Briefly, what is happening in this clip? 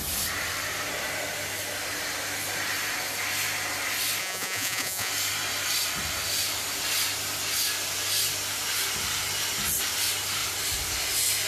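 High-pressure washer spraying water onto a split air conditioner's indoor evaporator coil: a steady hiss of the jet on the fins, with the washer pump's steady hum underneath.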